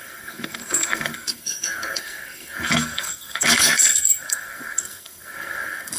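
Metal logging chain clinking and rattling as it is wrapped around a log and hooked up for a horse to drag, with a few sharp clinks, loudest a little past halfway.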